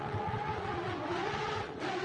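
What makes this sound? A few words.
race car engine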